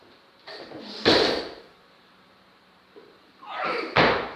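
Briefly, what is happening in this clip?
Loaded Olympic barbell with rubber bumper plates during two snatch repetitions.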